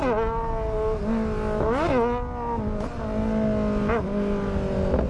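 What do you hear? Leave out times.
Kawasaki Z900's inline-four engine running at road speed under a rush of wind.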